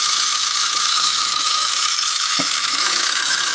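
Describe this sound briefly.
Schylling Space Robot tin wind-up toy walking, its key-wound clockwork motor and spark mechanism running with a steady, dense mechanical whirring rattle.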